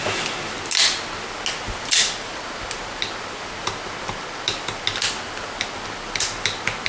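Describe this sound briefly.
Stainless Taurus .44 Remington Magnum double-action revolver being handled: sharp metallic clicks and clacks of its action and cylinder.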